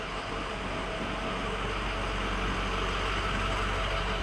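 A pickup truck driving slowly through a wooden covered bridge and passing close by. Its engine and its tyres on the plank deck rumble steadily and grow louder as it nears.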